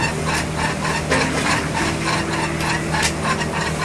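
Ladle stirring and knocking in a pot of oil tea, with scattered clicks and light scraping over a steady low hum.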